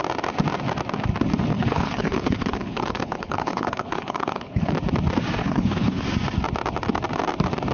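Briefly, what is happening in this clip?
Aerial firework shells bursting in rapid, dense succession: a continuous barrage of bangs and crackling.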